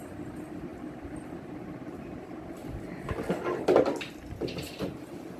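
Hard plastic knocking and rattling as the push handle of a plastic rocking-horse ride-on toy is handled and fitted, a cluster of knocks about three to four seconds in, over a steady low hum.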